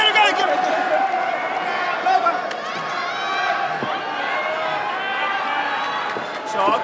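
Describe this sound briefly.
Arena crowd of many voices shouting and calling out at once, swelling a few times, with occasional thuds from the wrestling ring.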